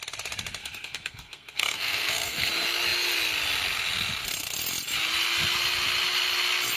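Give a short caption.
Corded electric demolition hammer with a chisel bit chipping into a concrete slab.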